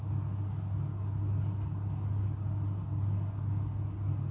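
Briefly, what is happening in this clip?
A steady low mechanical hum.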